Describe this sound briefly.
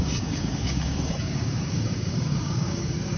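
Steady low engine-like hum, as of vehicles running, under a thin high steady whine.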